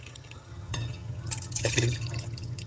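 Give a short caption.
Hot dal poured from a small iron kadhai into a metal pot of dal, splashing and dripping.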